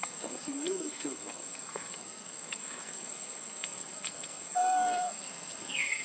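Insects droning steadily at a high pitch. A short held call with a clear pitch comes about four and a half seconds in, and two quick calls falling in pitch follow near the end.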